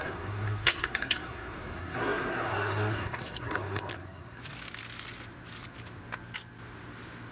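A horn sounds twice: a short blast at the start and a longer one about two seconds in, over a steady low hum. Light taps and a brief dry rustle come from powder being tipped out of plastic cups onto aluminium foil.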